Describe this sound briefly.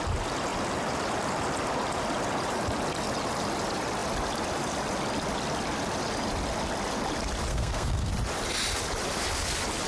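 Steady outdoor rushing noise.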